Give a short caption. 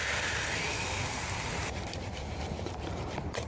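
Food frying in a pan on a camping spirit stove.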